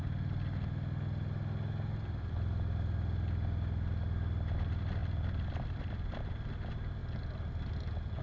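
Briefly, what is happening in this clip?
Cruiser motorcycle engine running under way, heard from the rider's seat: a steady low drone that steps up and grows louder for stretches a few times as the throttle changes.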